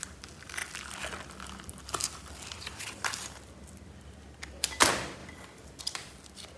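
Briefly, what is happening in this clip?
Clear plastic bin liner crinkling and sticky slime pulling apart and dropping into it, in irregular bursts with scattered sharp clicks.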